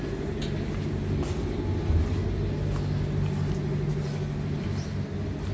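Steady low hum of a ship's running machinery, with a few faint clicks.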